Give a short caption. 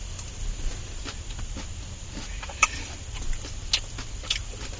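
Close-up chewing of a mouthful of chili-cheese tater tots.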